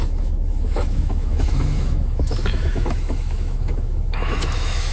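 Rain pattering on the car's roof and windshield, heard from inside the cabin as many small scattered ticks over a low steady rumble, with a steady hiss joining about four seconds in.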